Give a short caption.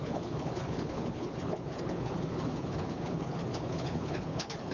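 Cab noise of an SNCF Z 5300 electric multiple unit running at speed: a steady rumble of wheels on rail, with a few sharp clicks and rattles scattered through it.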